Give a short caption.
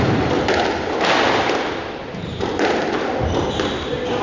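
A squash ball repeatedly struck with a racket and hitting the walls as one player knocks up alone.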